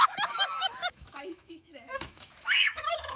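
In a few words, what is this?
turkey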